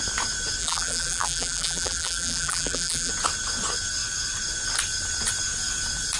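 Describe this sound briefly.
Close-up eating sounds of a person chewing rice and fish curry with bamboo shoots: wet chewing and lip smacks with frequent sharp mouth clicks.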